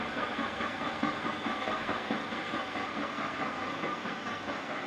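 Mori Seiki MS 1250 gear-head lathe running steadily: an even mechanical hiss and hum from the spindle and headstock gearing, with a faint steady whine.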